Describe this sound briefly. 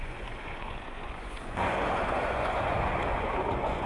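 A Jeep Patriot driving slowly through snow, its tyres working through the snow with the engine running under wind noise on the microphone.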